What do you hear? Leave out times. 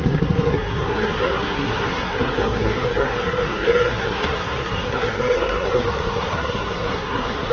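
Motorhome slide-out extension mechanism running, a steady whine that rises slowly in pitch as the room slides out, over the low rumble of the idling engine.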